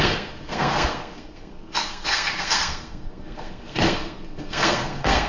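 A kitchen drawer pulled open and pushed shut, with metal cutlery clattering as a spoon is taken out: a series of knocks and short rattles spread over several seconds.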